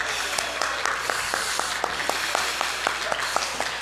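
A congregation applauding lightly: scattered separate hand claps, a few a second, rather than a dense roar.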